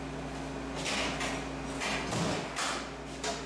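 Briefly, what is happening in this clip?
Short knocks and clatters of tools being handled and set down.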